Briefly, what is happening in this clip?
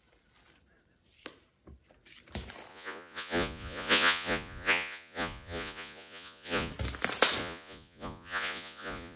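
Hands kneading and stretching a large lump of glossy slime mixed with clay, giving sticky squishing and dense crackling clicks as trapped air pops.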